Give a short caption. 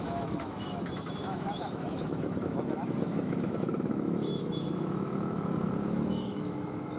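People talking over steady street traffic noise.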